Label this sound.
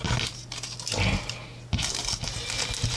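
plastic bag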